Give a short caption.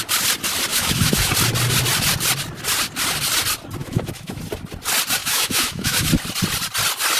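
A wooden screed board scraped across a sand-and-cement floor bed in long gritty strokes, with a couple of short pauses between passes.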